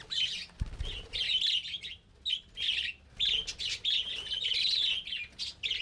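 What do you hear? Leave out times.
A flock of budgerigars chirping and chattering.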